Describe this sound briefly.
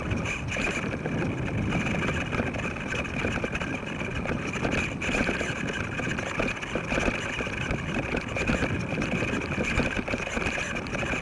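Wind rushing over the microphone of a small camera hung from a kite line.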